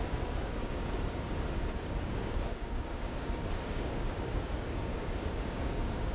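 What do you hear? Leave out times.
Wind rushing over a camera carried on a small aircraft in flight, with the steady whine of its motor underneath.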